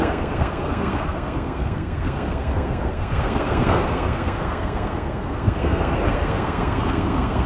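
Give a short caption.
Small waves breaking and washing up a sandy beach.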